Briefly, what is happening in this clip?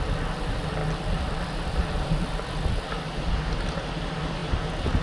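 Wind buffeting a bike-mounted camera's microphone at about 24 mph, over a steady rumble of tyres on the road.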